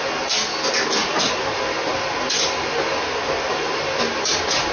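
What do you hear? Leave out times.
Irregular sharp metallic knocks and clicks from tack-welding work on thin scrap sheet steel, about a dozen.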